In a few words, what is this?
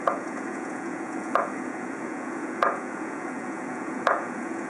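knife chopping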